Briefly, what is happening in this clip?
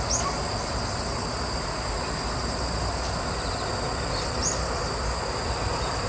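Outdoor evening chorus of insects, a steady high-pitched trilling drone.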